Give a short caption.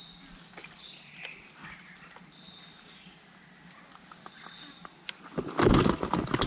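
Insects droning steadily at a high pitch in tropical forest.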